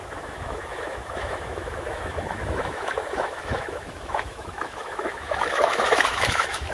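Shallow creek water running and rippling, with a dog splashing as it wades through it; the splashing gets louder a little past the middle.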